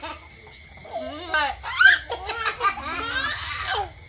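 A young child laughing in several high-pitched bursts. The loudest burst comes about two seconds in, and a longer run of laughter follows shortly before the end.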